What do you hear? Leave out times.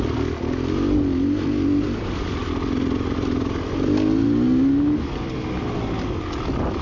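Beta XTrainer 300 two-stroke dirt bike engine being ridden on a trail, its pitch rising and falling over and over as the throttle is worked.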